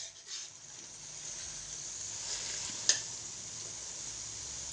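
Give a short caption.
Metal spatula scraping and clanking against a stainless steel wok in irregular bouts as leafy greens are stir-fried, over a steady sizzle.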